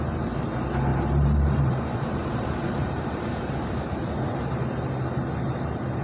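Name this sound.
reach stacker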